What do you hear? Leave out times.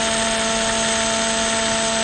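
Onboard sound of an FPV model plane in level flight: its motor and propeller give a steady whine of several held tones over an even hiss of airflow.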